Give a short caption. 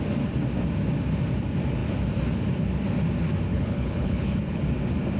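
Interior of a Taiwan Railways Fu-Hsing class passenger coach running along the line: the steady rumble of the wheels on the rails, heard from inside the cabin.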